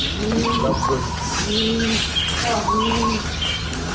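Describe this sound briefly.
Domestic pigeons in an aviary cooing: several low, arching coos overlap and repeat throughout, with higher short chirps above them.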